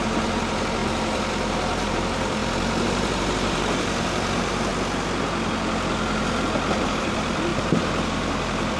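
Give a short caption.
Diesel engine of a backhoe loader running steadily as it works.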